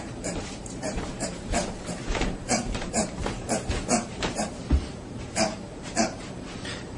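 A small pet animal snorting and sniffing in short sharp snorts, about three or four a second.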